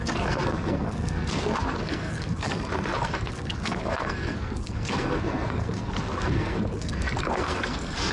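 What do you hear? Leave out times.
Wooden canoe paddle stroking through calm lake water.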